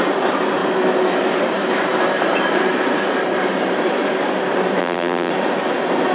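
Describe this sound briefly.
Freight cars of a manifest train, covered hoppers and autoracks, rolling past: a steady noise of steel wheels on rail, with thin wheel-squeal tones.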